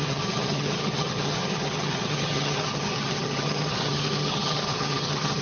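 Steady drone of idling aircraft turbine engines, with a constant high whine over a rushing noise that neither rises nor falls.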